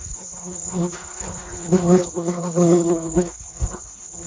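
A fly buzzing close by, its hum wavering in pitch and growing louder about two and three seconds in, over a steady high insect chirring.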